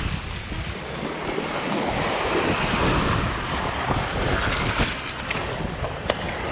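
Wind buffeting the microphone over waves washing against the rocks, with a few faint clicks in the second half.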